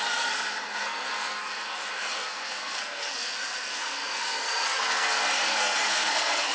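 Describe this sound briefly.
Turbine engine of a large radio-controlled Hughes 500E scale model helicopter in flight, a steady high whine over the rush of the rotor.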